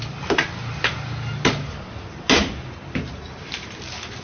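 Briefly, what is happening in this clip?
A machete chopping into a coconut's fibrous husk against a wooden block, husking it: several sharp chops at irregular intervals.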